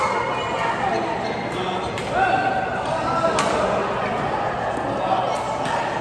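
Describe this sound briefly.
Badminton doubles rally: rackets striking the shuttlecock in short sharp cracks, now and then, with sports shoes squeaking on the court floor, in a large echoing hall.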